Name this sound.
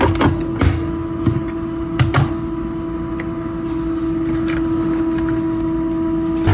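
coffee machine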